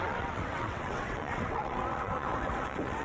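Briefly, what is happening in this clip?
Distant children's voices calling and shouting across a sledding hill.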